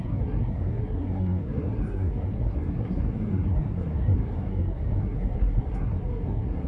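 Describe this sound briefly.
Airliner cabin noise in an Airbus A320-214 on approach, heard at a window seat over the wing: a steady rumble of the CFM56 engines and of air rushing past the extended flaps, with a faint steady hum.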